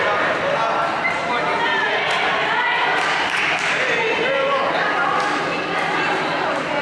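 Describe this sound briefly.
Players shouting and calling out during a dodgeball game, with dodgeballs thudding and bouncing on a wooden sports-hall floor now and then, all echoing in a large hall.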